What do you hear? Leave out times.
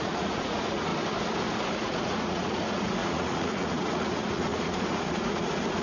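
Rain-swollen, muddy creek rushing over rocks in a small cascade, a steady, even rush of water.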